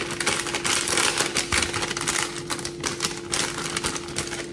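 Rapid, irregular clicking and scraping of a utensil against a container as coconut milk powder is stirred into water by hand, loudest about a second in and easing toward the end.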